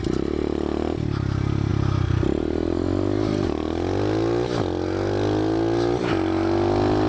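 SSR 125 pit bike's single-cylinder four-stroke engine accelerating through the gears: its pitch climbs again and again, with brief breaks at gear changes about three and a half, four and a half and six seconds in, then rises slowly toward the end.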